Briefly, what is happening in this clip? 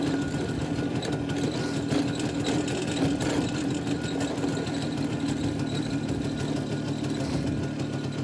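1967 Pannonia P10's 250 cc single-cylinder two-stroke engine running under way.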